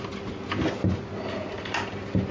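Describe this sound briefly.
Irregular clicks and taps of hard plastic as a small screwdriver works screws into a Milwaukee M18 battery's plastic housing and the pack is handled.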